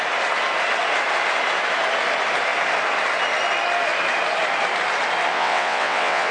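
Large concert audience applauding steadily, with a few high whistles.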